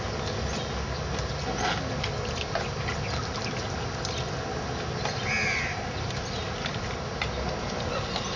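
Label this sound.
outdoor ambience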